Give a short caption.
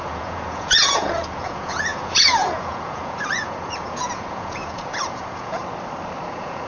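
Cavalier King Charles spaniel puppy giving short, high-pitched yelps that fall in pitch.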